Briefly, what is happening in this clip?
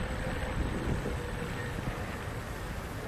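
Xiaomi electric kick scooter riding along a city street: wind rushing over the microphone and the rumble of the small wheels on the pavement, with a faint steady whine.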